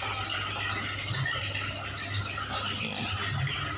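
Light splashing and trickling of water at the surface of a goldfish tank, with many small drip-like ticks, over a steady low hum.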